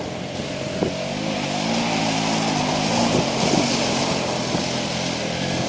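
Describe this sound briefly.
ATV engines running.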